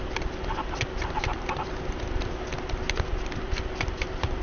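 Tarot cards being shuffled and sorted through by hand on a table: a string of irregular light clicks and flicks as the cards are slid and tapped against each other.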